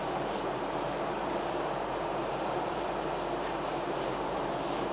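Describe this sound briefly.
Handheld duster wiping a whiteboard in repeated rubbing strokes, over a steady background hiss.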